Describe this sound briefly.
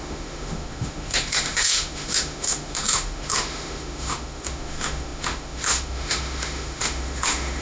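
A fox chewing and crunching on something hard.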